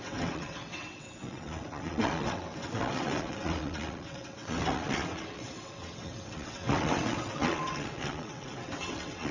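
Scrap rebar cutting machine running under load, its blades chopping steel bar into short pieces. A steady mechanical din is broken by irregular loud metal clanks, roughly one every second or two.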